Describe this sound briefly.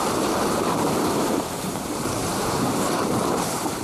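Wind buffeting the microphone over waves washing along the shore.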